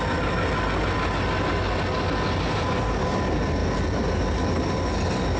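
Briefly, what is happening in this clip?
Freight train rolling past: the cars' wheels running over the rails with a steady, thin high squeal over a continuous rumble.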